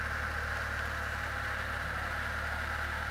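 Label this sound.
jeep engine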